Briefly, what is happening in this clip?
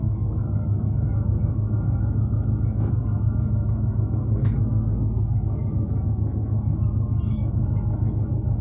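Steady low hum and rumble of a passenger train heard from inside the coach as it pulls into a station, with a few faint clicks scattered through.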